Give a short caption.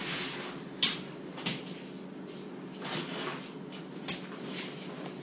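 Long shock-corded tent poles being handled and flexed.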